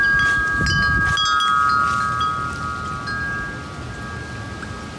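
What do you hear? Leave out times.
Wind chime ringing in the breeze.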